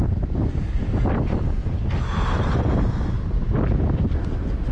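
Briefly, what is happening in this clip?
Wind buffeting the microphone on a small boat at sea, in uneven gusts, over the wash of choppy waves against the hull.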